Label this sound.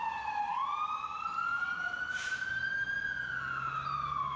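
siren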